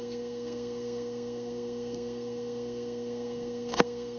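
A steady low hum, one pitch with a few overtones, with a single sharp click about three and a half seconds in.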